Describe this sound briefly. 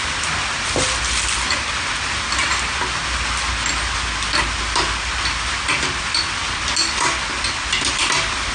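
Irregular metal clicks and taps of a wrench loosening the bolts on the cylinder head of an oil-less air compressor, over a faint steady low hum.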